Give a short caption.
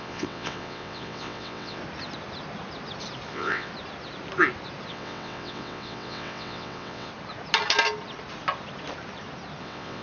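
Chickens clucking and calling in short, scattered bursts.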